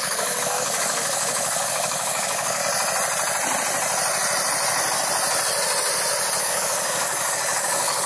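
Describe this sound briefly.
Kirloskar Mega T 15 compact tractor's single-cylinder diesel engine running steadily with a fast, even knock, powering the sanitizer spray pump through its hose.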